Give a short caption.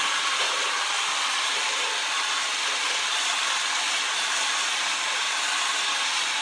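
Electric hand mixer running steadily at one speed, its beaters whipping egg whites in a metal bowl toward soft peaks.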